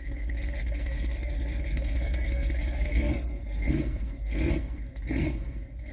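A car engine running loudly, with four quick revs about three to five and a half seconds in.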